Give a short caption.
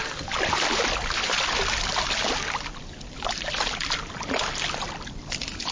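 Kayak paddle strokes: the blades dip and splash into the water.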